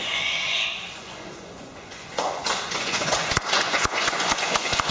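Hand clapping from the onlookers, starting suddenly about two and a half seconds in as a dense run of sharp claps that keeps going.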